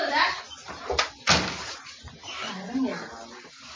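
Indistinct voices of young women talking in a small room, with two sharp knocks close together about one and a half seconds in.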